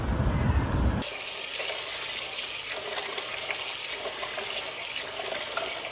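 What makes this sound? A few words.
water tap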